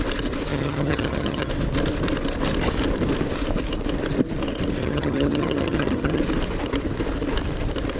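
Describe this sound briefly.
Wind rushing over the microphone and mountain-bike tyres rolling over a wet, rocky, muddy track at speed, with the bike rattling over the bumps.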